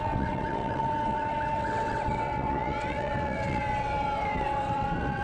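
Several emergency-vehicle sirens sounding together, their pitches sliding up and down over a steady held tone, with a fast yelp warble about half a second in. Near the end the sound cuts to a louder low vehicle rumble.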